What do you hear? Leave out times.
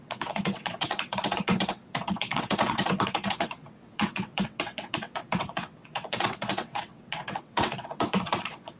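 Typing on a computer keyboard: rapid key clicks in runs, broken by a few short pauses.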